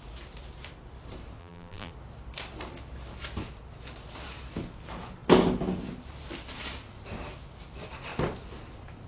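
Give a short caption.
Carpet offcuts and a thin plywood sheet handled and set down on a folding table: scattered knocks and thumps.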